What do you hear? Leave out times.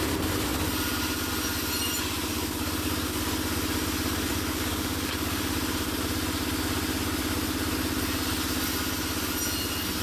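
Sawmill band saw running steadily as boards are fed across its table for resawing.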